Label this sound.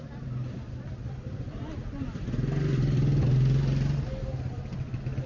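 motorcycle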